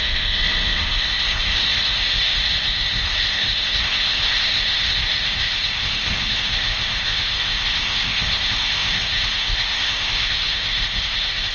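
A motorcycle under way, heard from a GoPro: steady wind rushing over the microphone, with a deep buffeting rumble, mixed with engine and road noise. The noise holds level with no gear changes or separate knocks.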